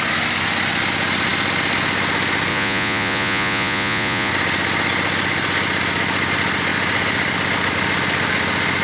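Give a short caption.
PJ350 corn cracking machine running steadily under load, a constant belt-driven machine drone mixed with the noise of dried maize kernels being crushed.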